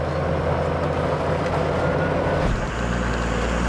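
Inside the cab of a Toyota Land Cruiser 60 Series on the road, its 12HT turbo-diesel engine drones steadily under way with tyre and road noise, and the engine note shifts about two-thirds of the way through. No gearbox whine is heard from the freshly rebuilt five-speed gearbox and transfer case, which the driver calls quiet as a mouse.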